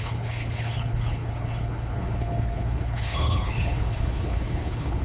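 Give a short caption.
Chopper-controlled Odakyu 8000 series electric train running and slowing on the way into a station. Over a steady low hum.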